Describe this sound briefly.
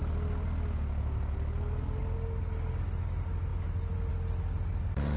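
New Holland 3600-2 tractor's diesel engine running steadily under load as it drags a scraper through sandy soil, its note wavering slightly.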